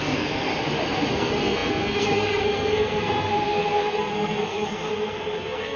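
Electric multiple unit local train running past the platform: a steady rumble of wheels and running gear with a steady whine over it.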